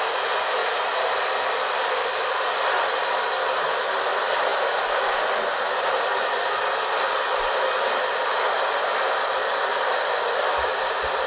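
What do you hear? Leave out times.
Handheld hair dryer running steadily, an even rush of blown air that neither stops nor changes speed.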